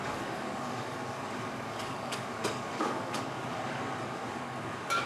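Battered tempeh slices sizzling in hot oil in a wok as they are dropped in one after another, over a steady hum. Several sharp knocks cut through, the loudest about two and a half seconds in and another about four and a half seconds in.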